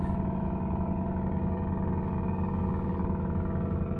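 Steady mechanical drone of a moored ship's machinery running. It holds an even, unchanging hum made of several fixed tones.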